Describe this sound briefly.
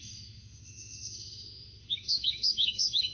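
Songbirds singing outdoors: loud series of rapid, repeated high chirping notes in several bursts, with softer trills between them, over a low steady background hum.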